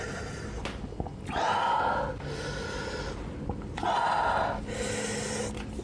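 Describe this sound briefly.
A man breathing hard through his mouth against the burn of a super-hot chili chip.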